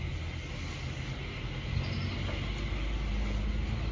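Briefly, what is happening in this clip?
A motorcycle helmet's packaging being handled: rustling and crinkling of plastic wrap, a cloth helmet bag and a cardboard box, with a few light knocks. A steady low background rumble runs underneath.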